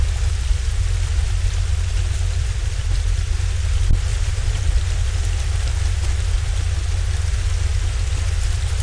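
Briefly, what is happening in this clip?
Steady rushing of a creek heard through a trail camera's microphone, loud, with a heavy low rumble.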